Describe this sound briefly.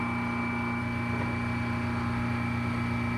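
Belt-driven Frick circular sawmill running steadily, its big saw blade and drive pulleys spinning with a constant low hum and a high whine.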